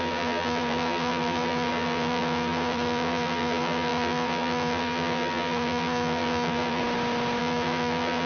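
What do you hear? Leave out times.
Steady radio-static hiss from an FPV video downlink's audio channel, with a steady whine of several tones held at one pitch over it.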